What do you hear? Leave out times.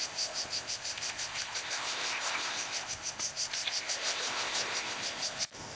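Cicadas chirring in a fast, even pulse over small waves washing onto a pebble beach.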